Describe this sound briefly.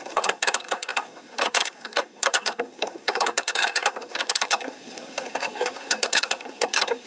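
Rapid, irregular metallic clicking and rattling of hand tools and fasteners as the tail-light panel is worked on inside a car trunk.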